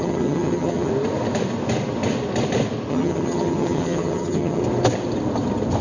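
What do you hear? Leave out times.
A vehicle engine running under load.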